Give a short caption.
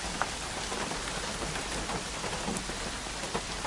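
Steady rain falling, with many separate drops ticking close by against an even hiss.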